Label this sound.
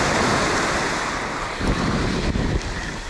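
ocean waves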